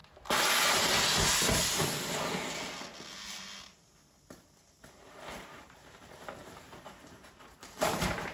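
Inflatable lifejacket's CO2 gas cylinder firing: a sudden loud hiss about half a second in that fades away over about three seconds as the bladder fills, test-firing an old lifejacket to see if it still works. Quieter fabric rustling follows as the inflated jacket is handled.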